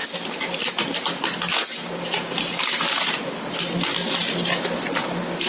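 Paper crackling and rustling as a folded paper note is unfolded and handled, a quick, irregular run of crinkles.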